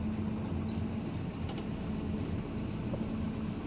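MerCruiser 3.0 four-cylinder sterndrive engine running steadily at low speed as the boat is put in gear to back off its trailer, a continuous low hum with one steady tone.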